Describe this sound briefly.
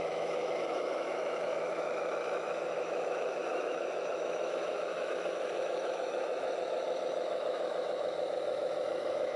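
Radio-controlled 1:14 model dump trucks, including a Tamiya Ford Aeromax 6x6, running through heavy mud with a steady engine-like drone.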